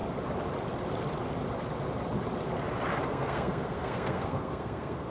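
Steady wind buffeting the microphone, a dense low rumble with the wash of sea waves underneath.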